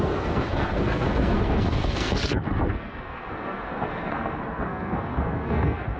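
Whitewater river rushing, with wind rumbling on the microphone. The high hiss drops away abruptly about two seconds in.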